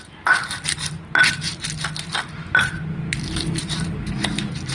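Stone pestle (ulekan) pounding and grinding sliced shallots, ginger and chilli in a stone cobek mortar. Three sharp, ringing knocks of stone on stone come in the first three seconds, among many lighter taps and scrapes.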